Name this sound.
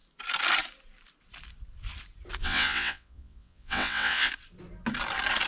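shovel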